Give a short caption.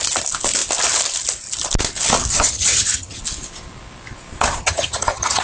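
Crinkling and rustling of trading-card packaging handled by hand.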